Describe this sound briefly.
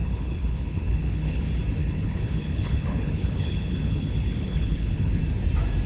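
A Norfolk Southern freight train's cars roll past in a steady rumble of wheels on the rails.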